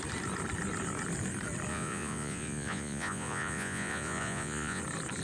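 Frogs calling faintly, with a couple of sharp clicks near the middle.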